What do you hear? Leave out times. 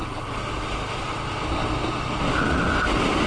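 Motorcycle on the move.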